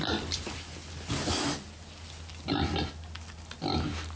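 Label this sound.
piglet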